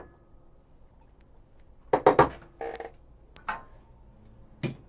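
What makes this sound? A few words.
coffee shaker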